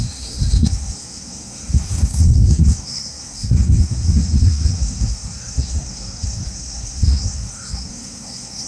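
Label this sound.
bird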